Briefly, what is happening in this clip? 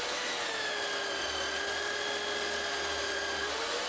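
A strip of abrasive cloth pulled rapidly back and forth over a wooden knife handle: fast, even rubbing strokes. These break off into several separate strokes with short silences between them.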